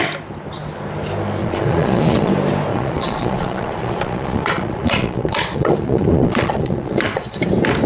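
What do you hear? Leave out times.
Hammer blows driving wooden wedges into an ash log to split it along the grain: sharp wooden knocks in bursts of several strikes with pauses between.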